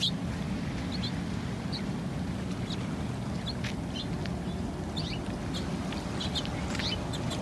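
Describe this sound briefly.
Small birds giving short, scattered high chirps over a steady low rumble of outdoor ambience.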